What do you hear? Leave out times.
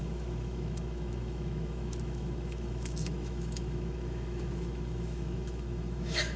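Steady low hum with a few faint clicks and ticks from fingers peeling the backing off a strip of double-sided foam tape and handling small screws.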